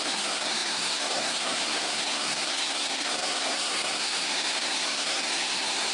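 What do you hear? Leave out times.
Khoiyachora waterfall pouring down a rock face, a loud, steady, even rush of falling water.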